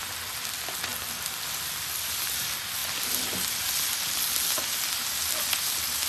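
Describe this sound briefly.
Butter and avocado oil sizzling on a hot flat-top griddle, a steady hiss.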